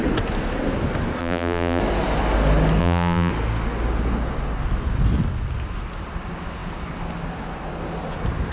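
Street ambience of road traffic passing, a low engine rumble that swells and fades, with wind buffeting the microphone.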